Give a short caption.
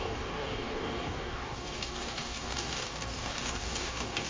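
Hydraulic motor-wrecking press running steadily, its electric motor and hydraulic pump giving a steady whine, as the ram drives down through an electric motor's copper-wound stator to split it in half.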